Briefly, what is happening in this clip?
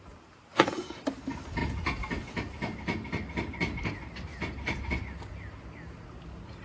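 Handling noise of a plastic motor-oil jug at an oil-filler funnel.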